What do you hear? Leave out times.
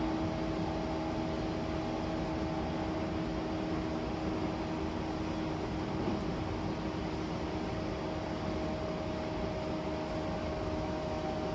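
Running noise inside a JR East E235-1000 series electric train at speed: a steady traction-drive whine over the rumble of wheels on rail. The whine sinks slightly in pitch and the sound eases a little as it goes.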